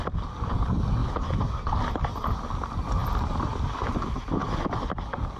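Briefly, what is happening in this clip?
Kona Honzo ESD hardtail mountain bike ridden down a dirt forest trail, heard from a camera riding along: a steady rush of wind and tyres rolling on dirt, with the bike rattling and knocking over the bumps.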